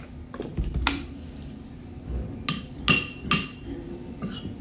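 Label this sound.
cutlery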